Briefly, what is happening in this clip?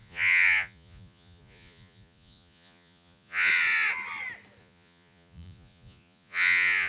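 House crows cawing while feeding together.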